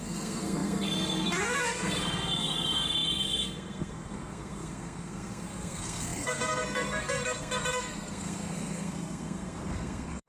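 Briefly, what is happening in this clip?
Light road traffic: engines of passing motorcycles and cars, with vehicle horns honking several times, some as quick repeated beeps.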